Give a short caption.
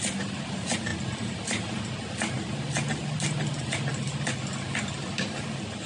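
Cleaver chopping green onion stalks on a wooden cutting board.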